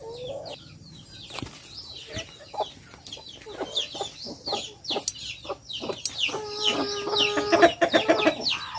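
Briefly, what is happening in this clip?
Chickens clucking and calling.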